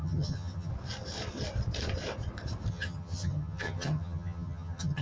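Fabric being handled and slid across a sewing table: irregular rubbing and scraping with scattered light clicks and soft thumps.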